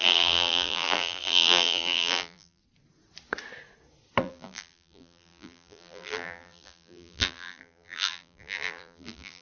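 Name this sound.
whipped cream can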